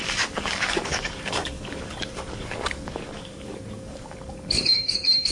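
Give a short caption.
Giraffe browsing: bursts of crackling and crunching from twigs and leaves being stripped and chewed.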